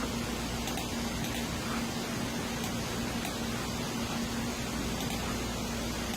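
Scattered computer mouse clicks and keyboard taps, about a dozen short clicks at irregular intervals, over a faint steady hum.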